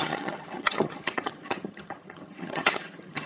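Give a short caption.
Irregular small clicks and scrapes as fingers seat a 377 silver button-cell battery into the open metal case back of a wristwatch.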